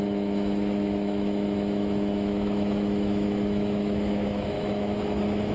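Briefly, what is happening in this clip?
Ultralight trike's engine at takeoff power, a steady loud drone through the takeoff run and climb-out.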